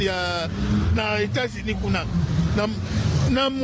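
A man speaking in short, loud phrases over a steady low background rumble.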